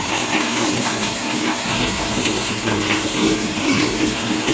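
Heavy rain pouring down: a steady hiss with scattered sharper drops and splashes.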